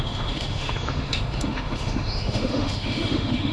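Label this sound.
ladle stirring pot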